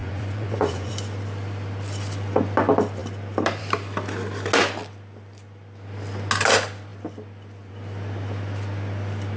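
Hands handling craft materials, a stiff fabric skirt and a bottle-shaped form: a run of sharp clicks, taps and crackles, loudest in the middle, over a steady low hum.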